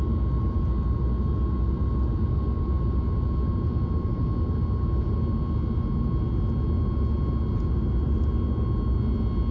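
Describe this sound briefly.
Boeing 737-9 MAX CFM LEAP-1B jet engines running at a steady setting, heard inside the cabin near the wing: a loud, even low rumble with a thin steady whine over it.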